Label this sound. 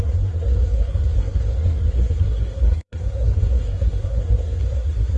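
room hum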